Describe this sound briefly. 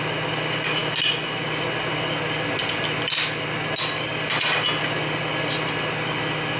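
A steel wrench clinking on bolts and the steel plates of a belt grinder's platen assembly as the bolts are turned. About fifteen short metallic clicks come at irregular intervals over a steady hum.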